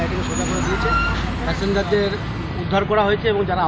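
People's voices talking over a steady low rumble of vehicle or road noise.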